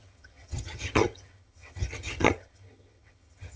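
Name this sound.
knife chopping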